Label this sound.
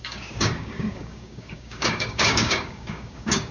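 dog crate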